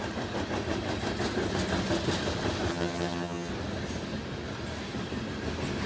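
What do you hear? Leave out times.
Loaded coal hopper cars rolling past, steel wheels clacking over rail joints above a steady rumble.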